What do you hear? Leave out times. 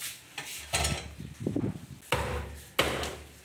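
A large knife chopping through a barracuda's neck on a wooden cutting board: several heavy chops, each a sharp knock with a short ring, to take off the head.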